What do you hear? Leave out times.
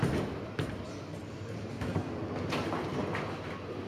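Storm I.Q. Tour Solid bowling ball released onto a wooden lane and rolling toward the pins with a steady rumble. Sharp knocks and clatter from the bowling alley come through it.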